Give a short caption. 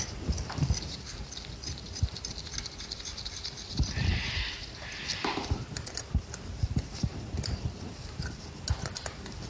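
Light metallic clicks and taps from small parts being handled on an SU carburettor as a nut is fitted on top of its throttle linkage.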